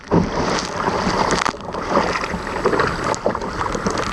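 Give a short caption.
Sea kayak pushing through rough, choppy sea: waves break over the bow and spray washes across the deck in many irregular splashes, over a constant rush of water along the hull.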